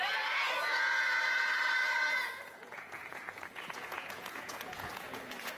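A yosakoi dance team shouting together in one loud held call for about two and a half seconds, then crowd noise with scattered claps.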